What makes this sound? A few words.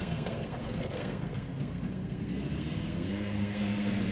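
ATV engine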